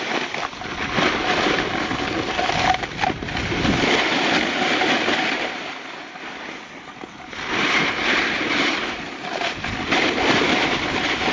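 Edges scraping and hissing over hard-packed piste snow, swelling and easing in waves through the turns, quieter for a moment about halfway through.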